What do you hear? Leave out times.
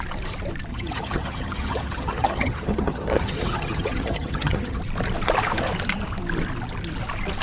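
Water splashing irregularly as a large hooked stingray thrashes at the surface against the side of a boat.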